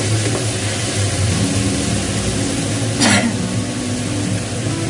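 Mushroom strips and chillies sizzling in a hot wok while a wooden spatula stirs them, with one brief, louder stroke of the spatula against the pan about three seconds in.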